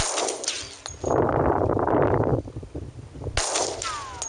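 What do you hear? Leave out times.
Glock 20 10mm Auto pistol firing 180-grain SureFire factory range loads.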